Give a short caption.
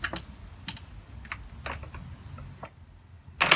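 Scattered light metallic clicks and ticks of locking pliers turning a steel turnbuckle on a gate's anti-sag cable, tightening the cable to lift the sagging gate.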